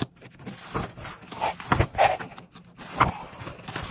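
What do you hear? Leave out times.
Paper pages of a colouring book being rubbed and turned by hand: a long run of crisp rustles and page flicks.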